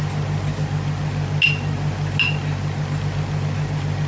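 Wooden chopsticks tapping against a glass jar: two sharp, ringing clinks, about one and a half seconds in and again under a second later, over a steady low hum.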